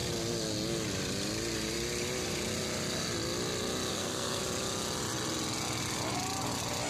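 Small homemade garden tractor's engine working under load through mud, its pitch wavering up and down as the throttle is worked.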